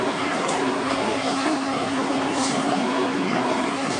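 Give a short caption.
Steady room hum and hiss with a constant low tone running underneath, no distinct events.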